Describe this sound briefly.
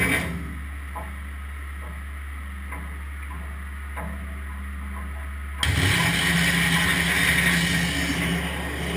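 Abrasive waterjet cutter blasting through plywood with a loud, even hiss.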